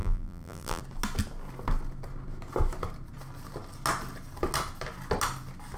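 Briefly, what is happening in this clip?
Cardboard trading-card packaging being torn open and handled: irregular rustling, tearing and crinkling with scattered taps and knocks as small boxes and cards are set down, over a low steady hum.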